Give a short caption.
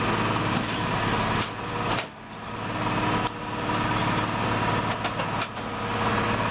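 Railway track tamping machine at work: its diesel engine runs with a steady low hum under louder working noise.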